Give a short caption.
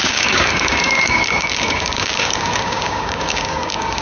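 Plastic snack bag crinkling and rustling as it is pulled out of a vending machine's pickup slot, with handling knocks against the flap.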